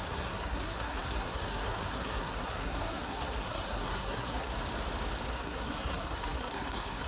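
Truck engine idling, a steady low rumble heard inside the cab.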